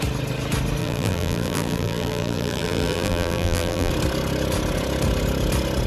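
Small vehicle engine running steadily, heard from on board. Its note rises a little about two and a half seconds in and then holds, over a steady hiss.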